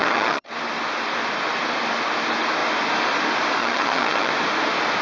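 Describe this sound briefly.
Steady rushing of water pouring down a tall indoor waterfall, the Dubai Mall Waterfall.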